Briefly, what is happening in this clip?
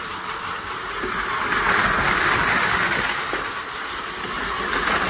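Two battery-powered Tomy Plarail toy trains running together on plastic track.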